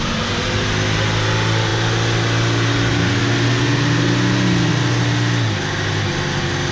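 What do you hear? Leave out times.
Jeep Cherokee 4.0 straight-six revved hard in two long bursts, wheels spinning as it struggles to climb out of deep mud.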